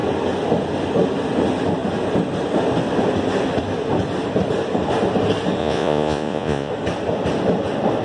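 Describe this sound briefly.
Indian Railways passenger coaches rolling past on the platform line as the train departs: a steady rumble of wheels on rail.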